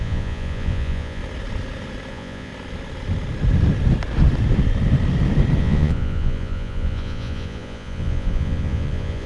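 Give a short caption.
Motorcycle running under way, engine rumble mixed with wind noise over the microphone.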